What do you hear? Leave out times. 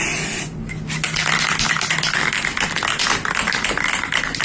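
Aerosol spray can of black paint hissing steadily as it sprays a motorcycle tank side cover.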